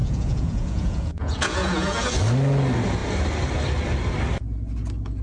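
Car engine starting, then given one rev that rises and falls in pitch about two seconds in. The louder noise drops away abruptly near the end, leaving a low rumble.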